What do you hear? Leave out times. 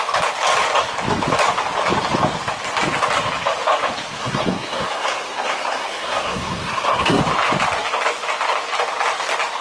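Heavy rain falling during a thunderstorm, a dense, steady crackle of raindrops striking a hard surface close by.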